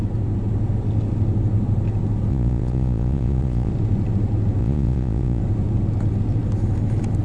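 Steady low rumble of an idling vehicle engine, even throughout, cutting off abruptly at the very end.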